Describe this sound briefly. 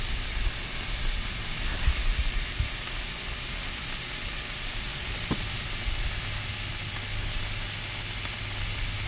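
765 kV overhead transmission line and its insulators hissing steadily from corona discharge.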